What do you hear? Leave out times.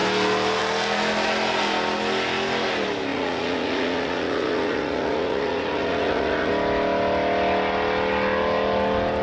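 Pickup truck's engine at full throttle launching down a drag strip.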